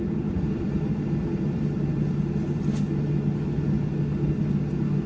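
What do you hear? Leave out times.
Cabin noise of a Boeing 737-700 taxiing: the CFM56 engines at idle give a steady low rumble with a hum.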